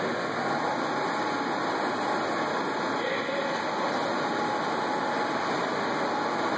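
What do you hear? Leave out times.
Helicopter dunker (underwater egress trainer) lowered into a training pool and rolling under, heard as a steady rushing, water-like noise with no single splash standing out.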